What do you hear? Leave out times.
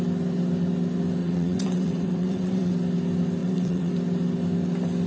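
A steady low electrical hum runs throughout. Over it come a few faint light clicks and taps.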